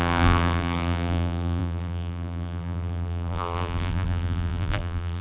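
Motorcycle engine running at low revs, a steady low pulsing throughout, with a sharp click about four and a half seconds in.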